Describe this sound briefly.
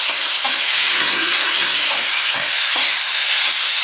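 Chopped tomatoes, green chillies and ginger-garlic paste sizzling in hot oil in a non-stick frying pan, stirred with a wooden spatula that clicks and scrapes against the pan.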